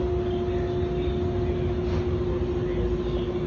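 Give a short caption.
Steady machine hum with one constant low tone and a low rumble underneath.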